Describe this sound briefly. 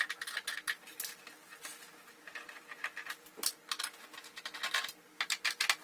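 Screwdriver backing screws out of a plastic TV back cover.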